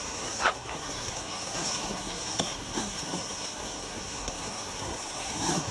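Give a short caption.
Wind buffeting the microphone of a camera mounted on a Taipan sailing catamaran under way, over a steady rush of water along the hulls.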